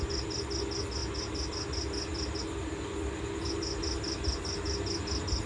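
An insect chirping in a steady, even pulse of about eight chirps a second, which breaks off for about a second midway and then resumes, over a steady low hum.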